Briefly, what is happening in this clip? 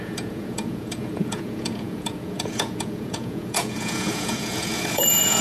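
Hampton crystal regulator mantel clock ticking faintly as its hand is turned.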